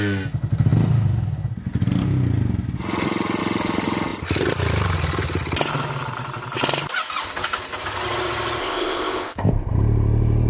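Motorcycle engines in a string of short clips cut one after another. One revs up near the start, others run for a few seconds each, and near the end a steady engine note comes in suddenly.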